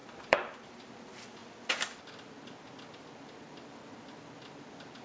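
A metal muffin tin being handled and set down: one sharp knock about half a second in, then a quick rattle of three clicks a little over one and a half seconds in, over a faint steady background.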